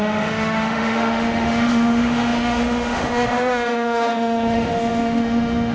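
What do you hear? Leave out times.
Ford Fiesta Zetec S engine held at high revs as the car runs past on a race circuit, its pitch slowly rising.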